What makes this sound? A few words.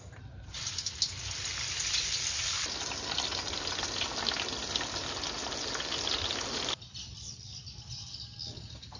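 frying food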